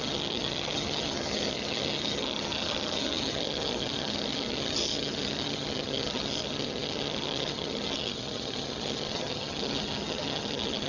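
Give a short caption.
ATV engine running at a steady cruising speed while riding a dirt trail, over an even rushing noise, with a few brief knocks from the ride.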